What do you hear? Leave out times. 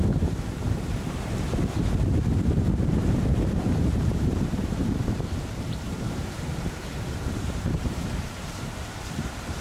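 Wind buffeting the microphone over the steady wash of surf breaking on the shore.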